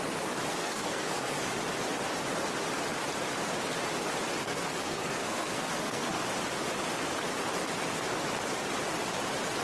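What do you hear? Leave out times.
Steady rain falling, an even hiss with no let-up or change in strength.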